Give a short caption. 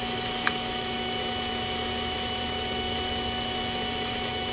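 Steady electrical hum made of several constant tones, with a few faint clicks.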